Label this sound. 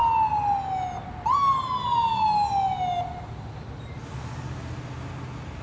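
siren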